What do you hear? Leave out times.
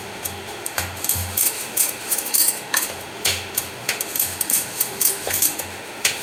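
Wooden rolling pin clicking and knocking against a wooden rolling board as small rounds of dough are rolled out.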